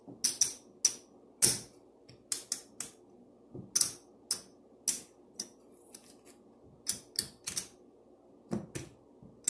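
Casino chips clicking against each other as they are picked up, stacked and set down on a craps table: a run of sharp, irregular clacks.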